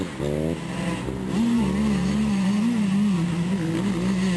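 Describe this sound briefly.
Motocross dirt bike engines revving hard, pitch rising and falling with the throttle and gear changes.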